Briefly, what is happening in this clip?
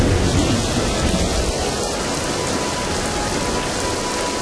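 A thunderstorm.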